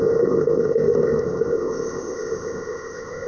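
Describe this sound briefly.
A scuba diver breathing through a regulator, heard underwater: a short hiss on each inhalation.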